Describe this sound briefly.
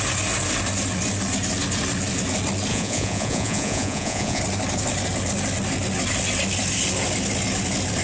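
1984 Chevrolet Monte Carlo SS's V8 engine idling steadily, shortly after a start-up following a couple of weeks unused.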